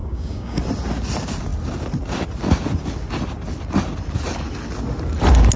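Snow crunching and scuffing in irregular bursts as a puppy burrows its muzzle and paws into a deep snowbank, with a louder muffled bump and crackle near the end.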